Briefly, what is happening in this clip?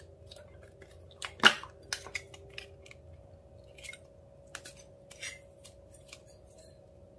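Scattered soft clicks and crackles of hands handling slime, clay and a plastic makeup compact.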